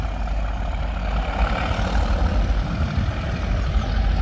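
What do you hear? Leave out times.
Diesel locomotive-hauled train passing at close range.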